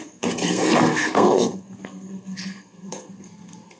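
A large metal spoon stirring and scraping through hot green gelatin mixture in a steel pot, with one sharp clink against the pot a little over a second in. After about two seconds it turns quiet, with only a few faint taps over a steady low hum.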